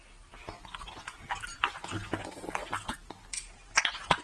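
A bulldog-type dog sniffing and snuffling at food, a string of short, irregular sniffs and wet snuffles.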